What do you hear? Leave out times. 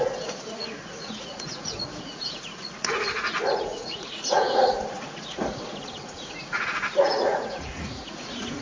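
Wild birds calling: many short, high chirps and twitters throughout.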